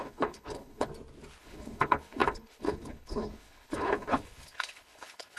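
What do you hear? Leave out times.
Compact folding camping gas stove being handled: light metal clicks and clinks as its pot-support arms are unfolded, with rustling of its cloth pouch.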